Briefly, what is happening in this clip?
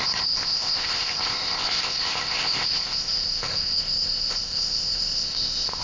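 Night insects calling in a steady, high-pitched trill that pulses rapidly, with scattered light clicks and knocks from cooking things being handled.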